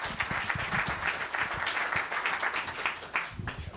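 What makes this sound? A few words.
applause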